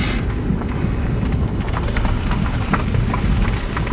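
Car interior while driving: a steady low rumble of engine and road noise with faint scattered ticks. A louder noisy burst comes near the end, with a brief thin steady tone in it.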